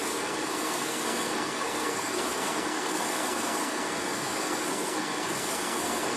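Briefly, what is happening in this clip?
UV flatbed inkjet printer running a print job: a steady mechanical whir and hiss from the machine.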